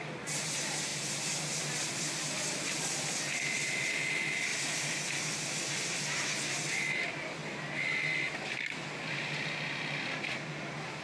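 ZOJE industrial sewing machine stitching a down jacket's zipper seam, running in stretches that stop and start, each with a high whine and hiss over a steady low motor hum.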